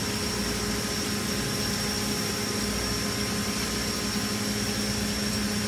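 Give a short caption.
Tsugami BS20-III Swiss-type CNC lathe running a machining cycle: a steady machine hum with a high, thin whine, over the hiss of cutting coolant spraying onto the work.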